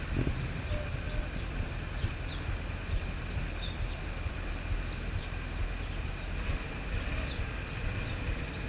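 Suzuki V-Strom 650's V-twin engine running at low speed with a steady low rumble, while birds chirp over it in many short, quick calls.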